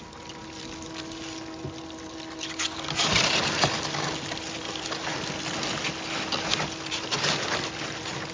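Cardboard egg-crate flats rustling and scraping as they are lifted and shifted in a roach bin, with scattered crackles. The handling starts about two and a half seconds in, over a steady low electrical hum.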